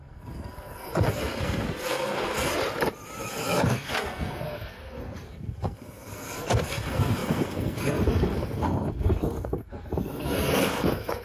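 Traxxas Sledge RC monster truck's brushless electric motor whining, its pitch rising and falling as it is throttled on and off, with a few sharp knocks from the truck hitting the ground.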